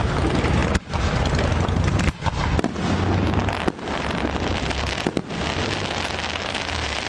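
Fireworks display going off in a loud, dense, unbroken barrage of bursts and crackle with a deep rumble underneath, dipping briefly a few times.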